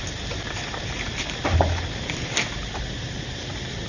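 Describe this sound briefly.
Papers rustling and a fire crackling as sheets are dropped into a burning oil drum: a few sharp clicks.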